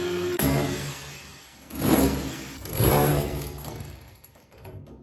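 Corded drill with a core bit boring into a plastered foam-block wall. The motor runs steadily at first, then comes in two short spells about a second apart and fades out near the end.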